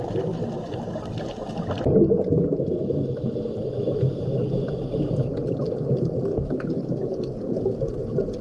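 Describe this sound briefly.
Underwater sound of a scuba diver's regulator.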